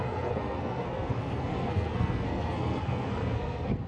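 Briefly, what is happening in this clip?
Freight train of oil tank wagons rolling past close by: a loud, steady rumble of steel wheels on the rails.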